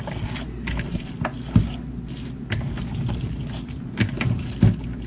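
Hands kneading raw ground beef with canned tomato in a plastic bowl: wet squelching and squishing, with two sharper knocks about one and a half and four and a half seconds in.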